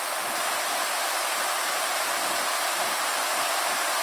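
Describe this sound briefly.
Steady, even hiss of room tone in a quiet hotel-style room.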